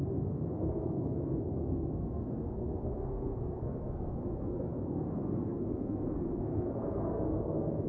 Herentalsebaan, Wommelgem, Belgium - Plane liftoff distance
recorded and created by Kevin Fret
with zoom H4N and a pair of AKG C1000S XY pattern 120° trough